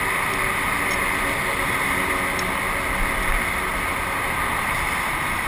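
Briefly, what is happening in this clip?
Steady rush of wind and rolling noise on a camera riding along on a bicycle, broken by a few sharp knocks and rattles.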